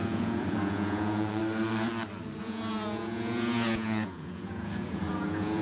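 Several small racing motorcycles accelerating hard down the straight past the listener, engines revving with the pitch climbing and then breaking off sharply three times.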